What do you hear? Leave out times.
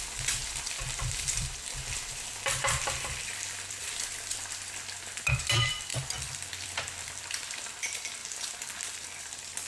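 Eggs sizzling in hot oil in a frying pan while a spatula pushes and scrapes them aside, with scattered clicks of the spatula against the pan.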